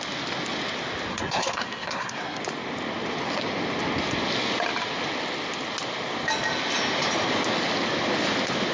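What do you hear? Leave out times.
Steady rush of wind and an open wood fire, growing louder, with scattered sharp clinks and knocks of cooking gear being handled.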